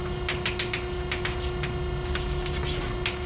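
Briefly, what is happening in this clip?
Chalk tapping against a chalkboard as someone writes.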